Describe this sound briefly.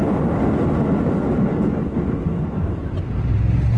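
Electric train.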